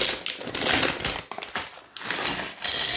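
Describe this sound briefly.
Plastic candy wrappers crinkling and being torn open, and small hard-shelled candies rattling and clicking as they pour into a sectioned serving platter.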